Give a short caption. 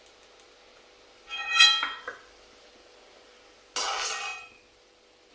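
A metal spoon clinking against an aluminium kadai while lifting fried pakodas out of the oil.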